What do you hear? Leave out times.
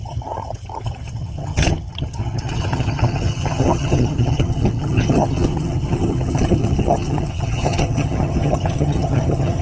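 Underwater water noise on a diving camera.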